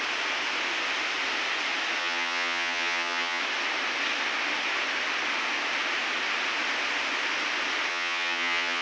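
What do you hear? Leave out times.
Heavy rain falling in a steady, even hiss, with no gusts or single drops standing out.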